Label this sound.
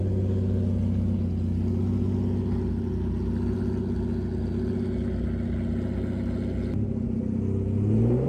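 race car engine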